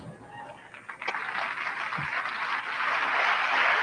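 Audience applauding, starting about a second in and swelling, heard faintly as video playback.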